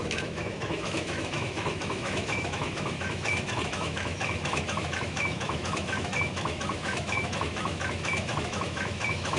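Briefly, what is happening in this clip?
Wet-wipe folding and packing machine running steadily.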